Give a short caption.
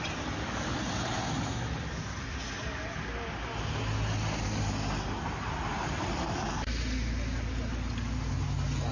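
Road traffic passing close by, vehicle engines rumbling low and swelling as they go past, with a few sharp clinks from drink-making at the counter.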